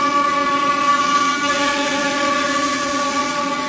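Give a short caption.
Automatic tool-change CNC wood router running with a steady, high, many-toned machine whine.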